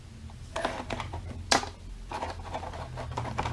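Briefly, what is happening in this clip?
Light clicks and rustling from hands handling a lavalier microphone's thin cable and its small plug.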